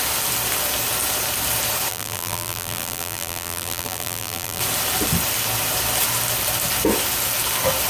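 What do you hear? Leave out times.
Pork chop searing in a hot cast-iron skillet, a steady sizzle throughout.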